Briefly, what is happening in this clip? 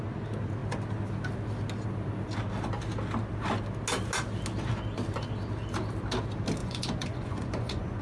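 Scattered small clicks and clinks of hands and tools working under the hood, unplugging vacuum lines and a wiring-harness connector from a valve on the upper intake manifold.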